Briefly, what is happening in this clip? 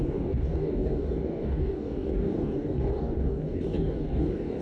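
R160 New York City subway car running through a tunnel, heard from inside the car: a loud, steady rumble of steel wheels on rail, with many sharp clicks throughout.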